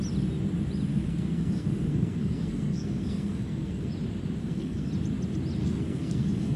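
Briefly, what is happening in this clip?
Steady low outdoor rumble with many faint, quick high chirps scattered through it, and a few soft brief rustles.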